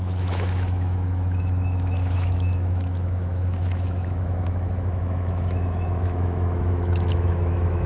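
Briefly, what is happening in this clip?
Small waves lapping at a lake shore, with scattered light clicks and taps.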